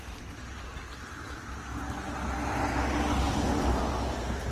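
A motor vehicle passing by, its engine growing louder to a peak about three and a half seconds in and then fading away, over a steady low wind rumble.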